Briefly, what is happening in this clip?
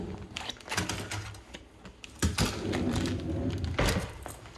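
A kitchen drawer of knives and utensils being opened and rummaged through: a series of clicks, clatters and knocks.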